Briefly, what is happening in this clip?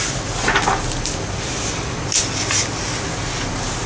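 The paper pages of a comic book being turned by hand.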